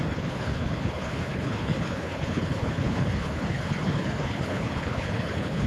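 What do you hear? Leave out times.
Ocean surf breaking and washing up a flat sandy beach, mixed with wind buffeting the microphone.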